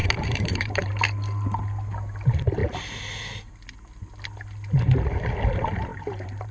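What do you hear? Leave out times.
A scuba diver breathing through a regulator underwater: a short hiss of inhalation.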